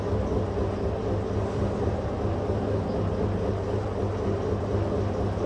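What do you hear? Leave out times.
Boat engine running steadily underway, a low even drone with a constant pitch.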